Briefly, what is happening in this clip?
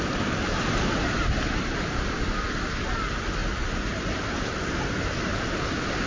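Sea waves washing on the shore, with wind on the microphone.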